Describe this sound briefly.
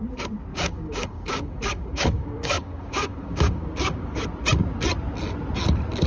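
A screwdriver working a screw on a plastic electrical backbox.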